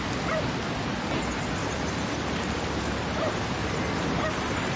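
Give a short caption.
Many spring garden field recordings layered on top of one another into a dense, steady wash of outdoor noise.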